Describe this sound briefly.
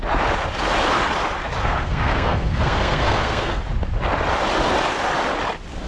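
Wind buffeting the microphone on a downhill ski run.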